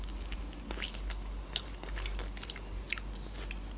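Close-up eating sounds of mackerel being nibbled off the piece held at the mouth: small bites and wet smacks, scattered sharp clicks with one louder click a little under two seconds in.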